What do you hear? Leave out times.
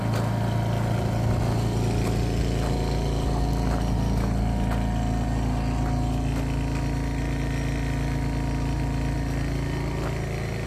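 A machine's motor running steadily with a low, even hum, with a few faint knocks over it.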